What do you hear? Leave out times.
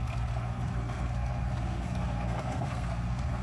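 Jeep engine running steadily under load as it climbs a rough dirt track.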